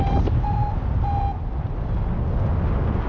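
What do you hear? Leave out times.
Strong, steady wind buffeting the microphone in flight, a paraglider in the air.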